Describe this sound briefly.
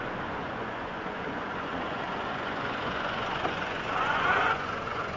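City road traffic.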